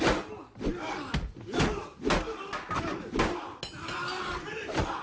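Brawl sound: heavy punches and blows landing in quick succession, about two a second, with grunts and shouts from the fighters between the hits.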